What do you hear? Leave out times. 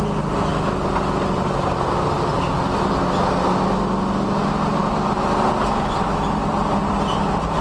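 A 1966 Dodge Dart race car's engine running hard on track, its pitch rising and falling as the driver accelerates and lifts through the corners, heard from a hood-mounted camera.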